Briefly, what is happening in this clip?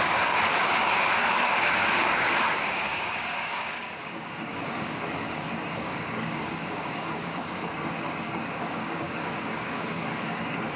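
Hornby 00 gauge model trains running past close by, their wheels and motors rumbling on the track.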